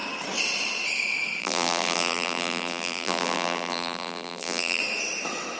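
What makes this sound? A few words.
badminton racket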